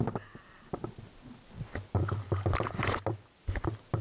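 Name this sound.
underwater handling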